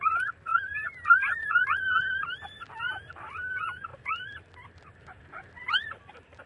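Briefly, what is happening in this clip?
30-day-old puppies squeaking and whimpering while suckling from their mother.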